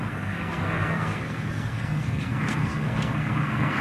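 Westland Lysander IIIA aircraft's Bristol Mercury radial engines droning steadily in flight overhead.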